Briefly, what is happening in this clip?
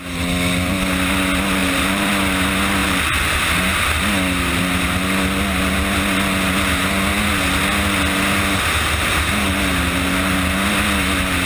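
Honda CRF250R single-cylinder four-stroke dirt bike engine running hard under throttle, its pitch held steady for long stretches and dipping briefly now and then as the throttle is eased and gears change, over a loud rush of wind.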